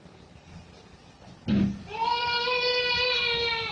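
A short knock, then a voice holding one long, steady note for nearly two seconds, sung or drawn out without words.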